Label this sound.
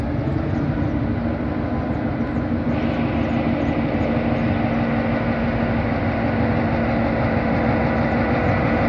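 diesel locomotive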